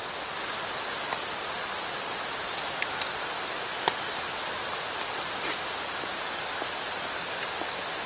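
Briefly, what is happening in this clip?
Steady rushing hiss of drizzling rain and running water.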